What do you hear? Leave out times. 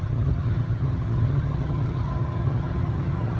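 Freight train hauled by diesel locomotives passing on the track.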